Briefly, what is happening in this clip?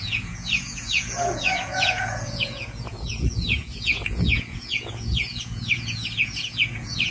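A bird chirping without pause.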